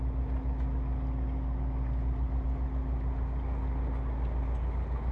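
Boat engines idling alongside: a steady, loud low drone with even hum, one higher hum in it dropping away about four and a half seconds in.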